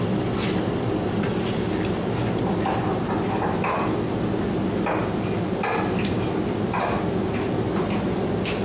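Light clicks and knocks, about eight spread irregularly over several seconds, as a plunge router that is switched off is shifted and lined up on a mortising jig's base plate. A faint steady hum lies underneath.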